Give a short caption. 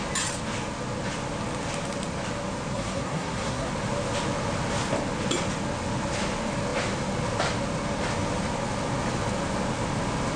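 Candy-factory machinery running with a steady drone, with scattered sharp metallic clicks and knocks.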